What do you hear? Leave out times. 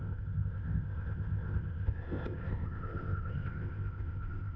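Wind rushing over a camera mounted on a hang glider's wing: a steady low rumble of wind on the microphone.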